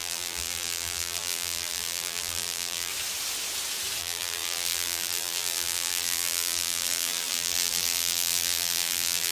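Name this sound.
running water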